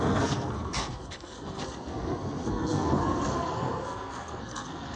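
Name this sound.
surf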